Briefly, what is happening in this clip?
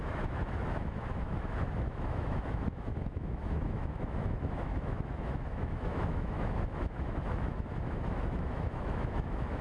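Steady wind rush on the microphone of a camera mounted on a motorcycle moving at road speed, mixed with the bike's running and road noise.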